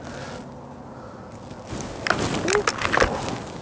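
Break-barrel air rifle (Gamo Magnum Gen 2, .22) being worked after a shot: a few sharp metallic clicks from about two seconds in, then a heavier clunk as the barrel is swung shut and locks.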